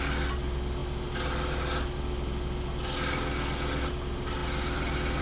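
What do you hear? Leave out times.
Scroll saw running with a steady hum, and four short spells of rasping as the corners of plexiglass gear teeth are filed against the reciprocating tool to break their sharp edges.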